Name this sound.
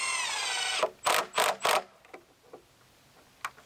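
impact driver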